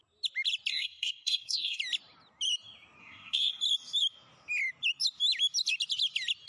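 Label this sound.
magpie-robin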